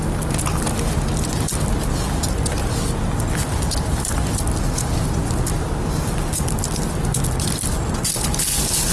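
Dry fallen leaves crackling and rustling as a pug sniffs and steps into them. Scattered sharp ticks at first, turning into a busier run of crackles near the end.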